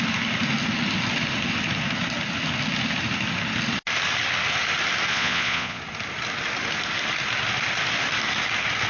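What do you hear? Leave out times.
KATO N-gauge 205 series electric train model running on layout track.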